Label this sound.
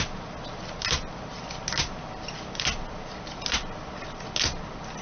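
card top loader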